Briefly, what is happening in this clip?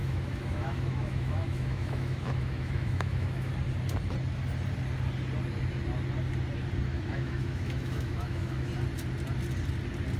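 Boeing 787 cabin noise on the ground: a steady low hum of the jet engines and cabin air.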